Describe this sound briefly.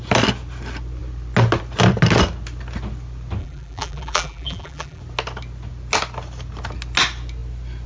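Scattered clicks and knocks.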